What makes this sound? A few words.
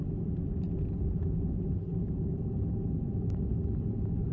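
car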